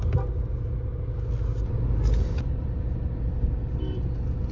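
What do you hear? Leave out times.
Mahindra Scorpio N heard from inside its cabin: a steady low rumble of engine and road, with a faint steady hum above it.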